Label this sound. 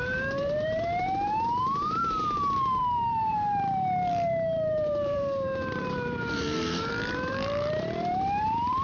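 siren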